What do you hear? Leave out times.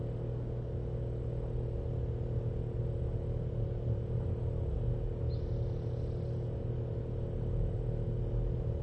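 Steady low hum and rumble of room tone.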